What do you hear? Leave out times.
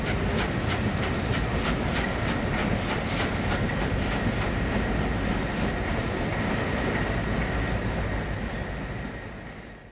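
LMS Princess Coronation class Pacific 6233 'Duchess of Sutherland' pulling away slowly.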